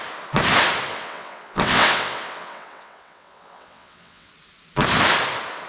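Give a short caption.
Beretta Bobcat .22 LR pistol firing CCI Stinger rounds: seven sharp shots, four in quick succession.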